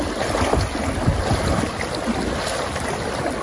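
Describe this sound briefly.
Dragon boat paddles stroking through the water with splashing along the hull, and wind buffeting the microphone.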